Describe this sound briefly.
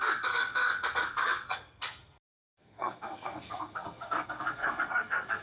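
Chukar partridge calling.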